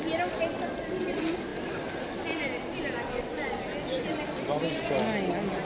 Brugge, België - Guided tour of Bruges
Guided tour of the Brugge city near the Mozarthuys. Very much tourists and a lot of guides showing the way with colourful umbrellas.